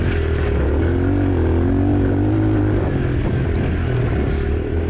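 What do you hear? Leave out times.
Dirt bike engine running loud and steady.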